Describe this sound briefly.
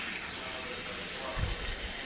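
Thin egg-curry gravy simmering in a pan on the stove, bubbling with a steady, quiet hiss.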